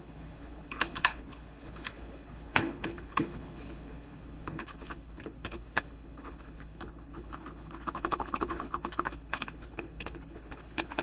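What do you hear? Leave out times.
Light, irregular clicks, taps and scrapes of a small precision screwdriver turning screws out of the plastic back of a Logitech Z200 speaker, with the plastic housing knocking and rubbing as it is handled.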